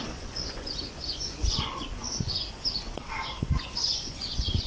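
Small birds chirping over and over in short, high calls, with a sharp click about three seconds in and a few low thuds.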